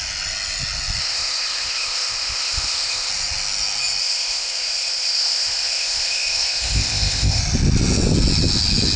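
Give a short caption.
Angle grinder running steadily against a rusty steel beach-umbrella pole, a high whine over the rasp of the disc sanding off rust to prepare the metal for paint.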